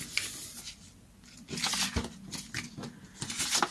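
Sheets of coffee-dyed paper rustling and crinkling as they are handled and lifted, in short faint bursts, with a light knock on the table about two seconds in.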